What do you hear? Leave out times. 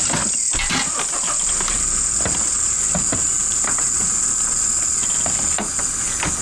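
Cargo being shifted in a pickup truck bed: scattered knocks and clunks with the rustle of a plastic tarp and bags, over a steady high chorus of night insects.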